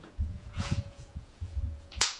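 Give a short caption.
A house door being opened and handled: several sudden knocks and clatters.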